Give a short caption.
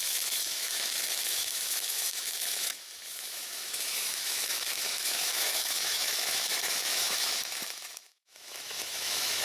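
Wood campfire crackling, with frequent sharp pops over a steady hiss, as a whole chicken roasts directly on the flames.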